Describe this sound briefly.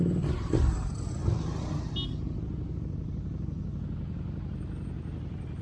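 Motorcycle engine running on the move.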